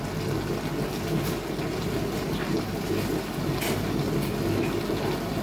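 Water boiling: a steady low bubbling, with a few faint clicks.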